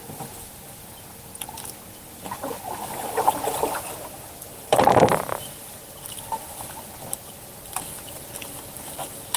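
Water lapping faintly against the hull of a small boat, with a short loud burst of noise about four and a half seconds in.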